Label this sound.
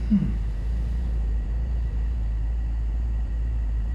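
man groaning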